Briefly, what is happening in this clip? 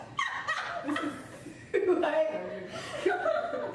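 A group of young women laughing and chattering over one another, several voices at once.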